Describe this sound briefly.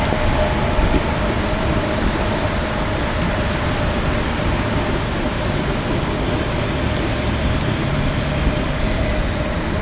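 Steady rushing road noise of a bicycle rolling along a wet paved path, its tyres hissing on the wet surface, with highway traffic underneath and a steady hum.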